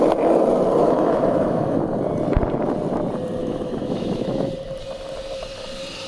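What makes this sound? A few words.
skateboard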